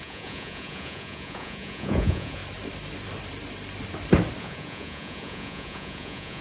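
Chopped onion and garlic sizzling steadily in olive oil and melting butter in a pot. There are two soft knocks about two and four seconds in.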